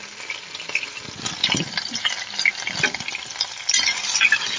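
Crushed ginger and garlic crackling faintly in hot oil in a kadhai, stirred with a metal spatula, with one sharp tap of the spatula on the pan about four seconds in.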